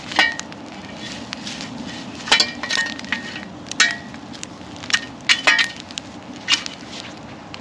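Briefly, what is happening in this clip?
Large log-and-brush bonfire crackling and popping.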